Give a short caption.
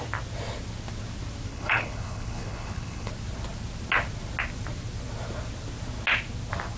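Juggling balls slapping into bare hands.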